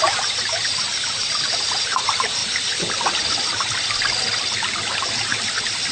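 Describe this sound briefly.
Water sloshing and trickling as hands grope through a shallow, muddy streambed for freshwater shellfish.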